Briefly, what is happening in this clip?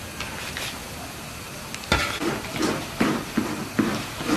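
Handling noises at a large aluminium pot.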